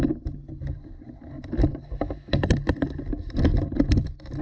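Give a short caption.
Irregular clicks, knocks and creaks from handling a Greenworks 40V cordless mower on wooden deck boards, including its height-adjustment lever being moved to a lower setting, over a low steady hum.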